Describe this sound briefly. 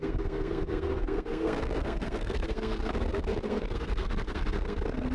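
Car engine running at highway speed with heavy road rumble, heard from inside a moving car's cabin.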